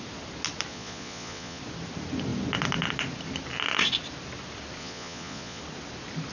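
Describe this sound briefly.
Chunky silver glitter flakes rattling and clicking in a small clear plastic pot as it is handled: a few faint ticks.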